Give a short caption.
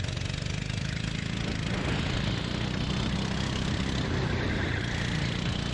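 Go-kart engine running hard on the throttle, its note dropping and climbing again a few times as the kart slows and accelerates.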